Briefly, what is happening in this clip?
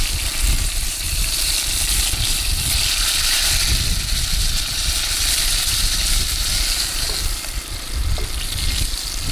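Fish frying in hot oil in a pot, a steady sizzle.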